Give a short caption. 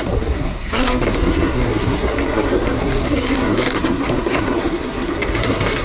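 Mountain bike riding fast over a dirt trail: wind buffeting the handlebar-mounted microphone and tyres rumbling, with frequent clattering knocks from bumps.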